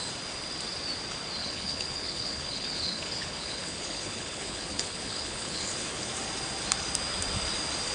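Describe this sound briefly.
Water trickling in a small stream under a steady, high insect drone.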